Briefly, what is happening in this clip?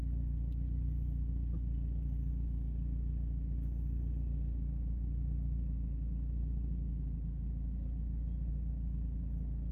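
A 2001 Saab 9-5 Aero's turbocharged four-cylinder engine idling, heard from inside the cabin as the car creeps forward in slow traffic.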